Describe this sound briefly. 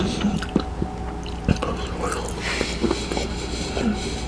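A man chewing a mouthful of air-fried pepperoni pizza snack roll: soft, irregular wet mouth sounds with small clicks.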